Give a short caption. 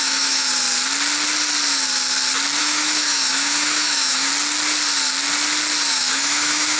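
Small electric power tool running with a hissing grinding or sanding noise, its motor note dipping and wobbling in pitch as it is pressed into the work.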